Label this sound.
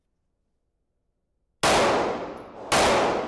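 handgun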